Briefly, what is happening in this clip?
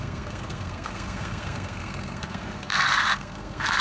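Hitachi 12V cordless screwdriver motor.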